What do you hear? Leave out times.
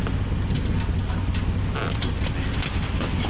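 A steady low hum, with scattered light clicks and rustles from small fishing tackle being handled.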